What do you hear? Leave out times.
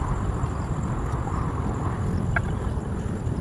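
A hoe chopping into grassy soil: scattered dull knocks and scrapes over a steady low rumble.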